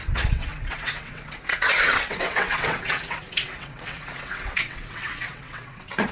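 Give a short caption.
Fresh banana leaves being handled and torn: a run of crackling rustles and sharp rips.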